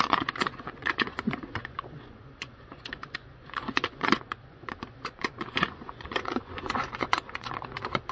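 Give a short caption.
Hands rummaging through laser engraver kit parts in a foam-lined cardboard box: plastic parts bags crinkling.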